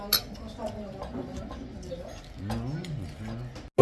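Indistinct background conversation, with one sharp click of cutlery on a plate about a third of a second in.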